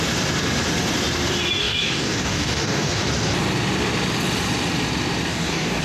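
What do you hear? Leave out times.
Busy road traffic: motorcycles, auto-rickshaws and cars running past in a steady wash of engine and tyre noise, with short vehicle horns sounding a few times.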